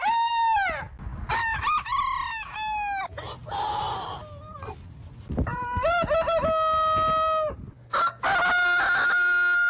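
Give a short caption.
Roosters crowing one after another, about a dozen loud long crows from different birds with abrupt cuts between them, some of the crows hoarse and rough.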